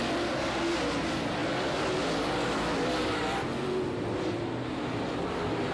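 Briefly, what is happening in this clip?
Dirt late model race cars running their V8 engines hard around a dirt oval.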